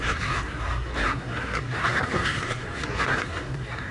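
Paper and sticker sheets being handled on a desk: short, irregular rustles and light taps over a low steady hum.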